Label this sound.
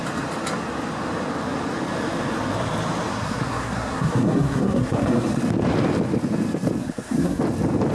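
steam locomotive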